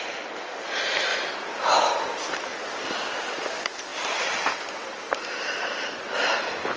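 A person breathing hard and sniffing, a noisy breath in or out every second or so.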